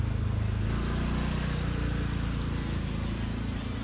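A motor vehicle's engine running close, its note shifting about half a second in, over the noise of street traffic.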